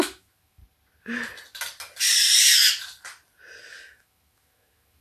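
A short laugh-like voice at the start, then a sneeze-like burst of breath: a brief onset followed by a hiss lasting about a second, near the middle.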